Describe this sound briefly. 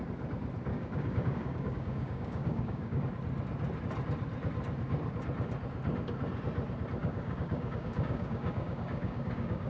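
Steady engine and road noise heard from inside a moving vehicle in traffic, a low even hum.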